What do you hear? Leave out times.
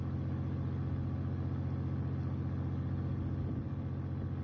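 Fishing boat's engine running steadily.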